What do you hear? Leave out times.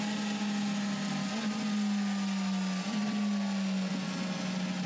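BMW motorcycle running at high, steady revs on a roller test stand, its spinning tyre whirring on the rollers.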